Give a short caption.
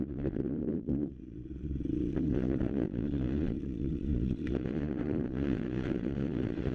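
Motorcycle engine running steadily while riding along a rough dirt road.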